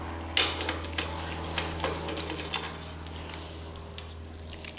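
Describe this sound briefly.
Socket ratchet clicking and metal clinking as the bolts are backed out of a VW swing-axle spring plate cover and the tool and bolts are set down.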